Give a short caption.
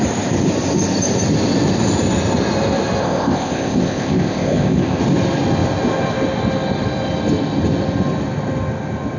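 Frecciargento Pendolino high-speed trainset running past along the platform: a steady rumble of wheels on rail and carriages rolling by.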